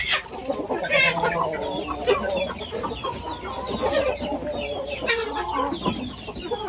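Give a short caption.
A flock of Indonesian village chickens (ayam kampung) clucking and chattering around their feed, with a busy layer of short high cheeps throughout and a few sharp knocks.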